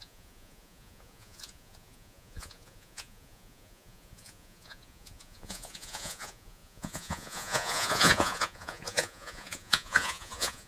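Cardboard packaging and plastic wrapping being handled: a few faint clicks, then from about five and a half seconds in, crinkling and rustling in bursts, loudest a couple of seconds later.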